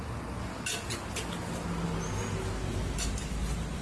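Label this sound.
mortar and pestle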